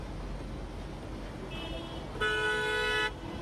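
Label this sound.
car horn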